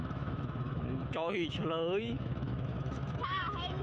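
Motorbike engine running steadily with road noise while riding, heard from on the bike, with a voice speaking twice over it.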